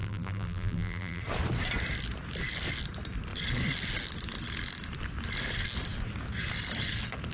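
Spinning reel being cranked to retrieve a lure, its gears whirring in repeated runs of about half a second to a second, with rain pattering steadily.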